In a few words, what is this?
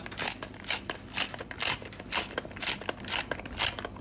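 spoon stirring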